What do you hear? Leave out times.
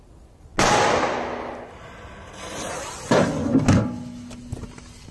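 A grenade-type firecracker goes off at an old gas cooker.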